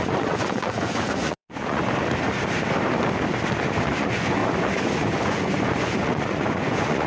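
Wind buffeting the microphone at the open window of a moving passenger train, over the train's steady running noise. The sound drops out suddenly for a moment about one and a half seconds in.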